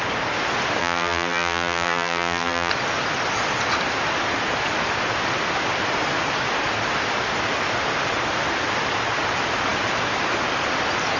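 Steady outdoor background hiss in the woods, with a few faint, high bird chirps now and then.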